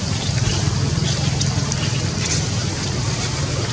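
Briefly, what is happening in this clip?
Steady outdoor background noise: a continuous low rumble under a broad hiss, with a few faint light ticks.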